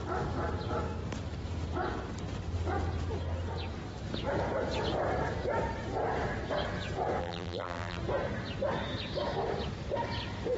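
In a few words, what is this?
animal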